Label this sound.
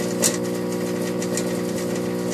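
fluorescent lamp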